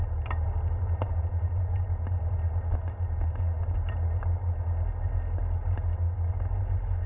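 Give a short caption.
Bicycle riding recorded from a handlebar-mounted GoPro Hero 4: a steady low rumble of wind and road vibration with tyre noise on the pavement, and a few sharp clicks and knocks as the bike rolls onto a wooden bridge and boardwalk.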